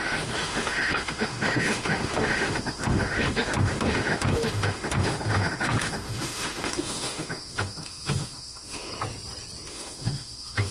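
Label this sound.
floor jack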